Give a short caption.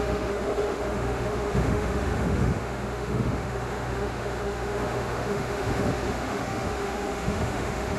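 ZT-18 horizontal directional drilling rig running steadily, its engine and hydraulics humming with a constant whine over a low engine drone.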